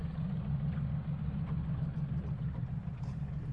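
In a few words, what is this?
outboard motor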